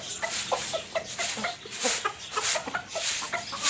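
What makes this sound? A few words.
broom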